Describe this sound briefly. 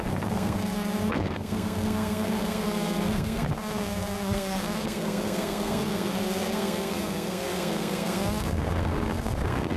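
Blade 350 QX3 quadcopter's brushless motors and propellers whirring, heard from the onboard camera: a steady low hum.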